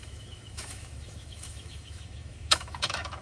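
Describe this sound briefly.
Light clicks and taps from fishing line and tackle being handled in a wooden boat.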